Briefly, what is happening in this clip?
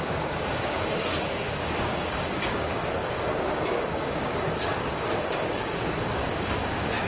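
Freight train of autorack cars rolling past close by: a steady rumble and rattle of steel wheels on the rails.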